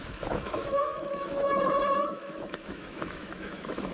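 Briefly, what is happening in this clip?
Mountain bike ridden fast down a rough dirt forest trail: tyres on dirt and roots and the bike clattering, with many small knocks and a low rumble.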